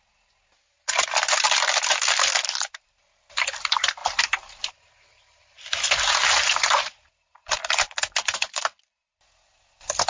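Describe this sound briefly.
Car tyre rolling over and crushing things: aluminium drink cans and plastic bags of liquid.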